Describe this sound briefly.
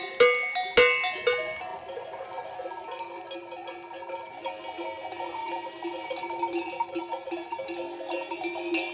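Many bells worn by a walking flock of sheep clanking and ringing together in a dense, steady jangle.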